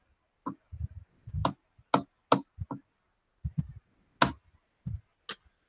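About a dozen sharp clicks and light knocks close to the microphone, irregularly spaced, some with a dull low thump, the sound of small objects being handled on a desk.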